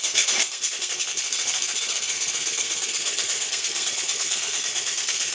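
Merritt sewing machine stitching at speed, a steady fast rattle of the needle mechanism as the fabric is fed through. It comes up to speed right at the start and runs evenly without a break.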